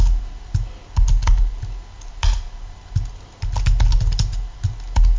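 Computer keyboard being typed on: irregular keystrokes in short runs, with one louder key strike about two and a half seconds in.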